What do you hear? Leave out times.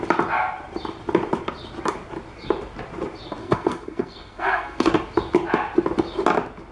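Irregular clicks and knocks of a screwdriver levering and tapping at the plastic drive coupling of a Philco blender base, working to loosen its left-hand thread while the shaft is held in locking pliers.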